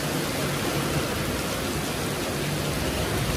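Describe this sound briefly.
Heavy rain pouring steadily onto a flooded paved yard, an even unbroken hiss and patter.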